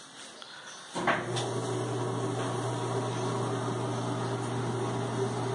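Samsung steam clothes dryer starting up about a second in after the start button is pressed, its motor and turning drum then running with a steady low hum. It runs smoothly with no knocking, after a full cleaning of motor, bearings and pulleys.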